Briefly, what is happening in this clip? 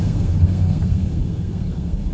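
High-pressure water jets of a touchless automatic car wash spraying the car, heard from inside the cabin.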